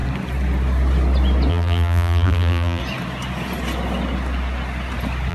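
Wind rumbling on the camera microphone, uneven and dipping briefly a couple of times, with a few faint bird chirps about a second in.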